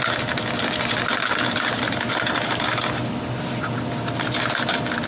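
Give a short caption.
Small metal battery terminals clicking and rattling inside a lidded plastic tub of liquid tinning solution as it is shaken and swirled by hand, in several bouts with short pauses between.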